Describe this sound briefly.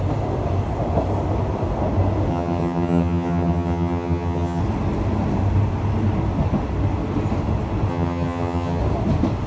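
Passenger carriage of a moving train running along the line.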